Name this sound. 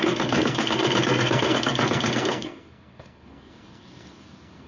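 sewing machine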